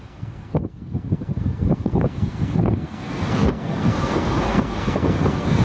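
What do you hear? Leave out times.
A train running at the platform.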